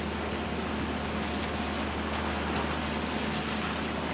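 Small coastal bunker tanker's diesel engine droning steadily as the boat motors past, a constant low hum over a steady background hiss.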